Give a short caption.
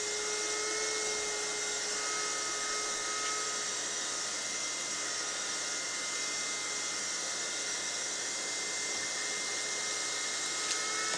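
A few knocks.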